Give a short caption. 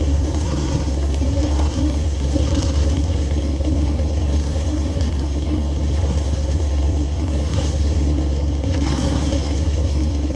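Off-road rock crawler's engine running steadily at low revs while it crawls over boulders, with short rises in revs and scattered clatter.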